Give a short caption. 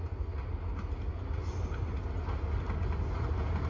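Diesel locomotives running light.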